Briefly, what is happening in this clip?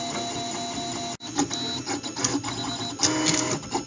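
Printrbot Simple Metal 3D printer printing, its motors giving a steady whine.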